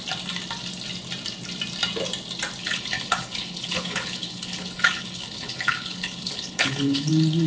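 Butter and oil sizzling steadily in a hot, lidded steel pot. A kitchen knife clicks and taps now and then on a wooden cutting board as an onion is peeled.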